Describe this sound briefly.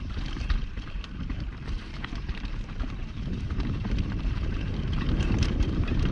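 Mountain bike riding down a rough dirt trail: tyres rolling over dirt and rocks under a steady low rumble, with frequent clicks and clatter from the bike over bumps.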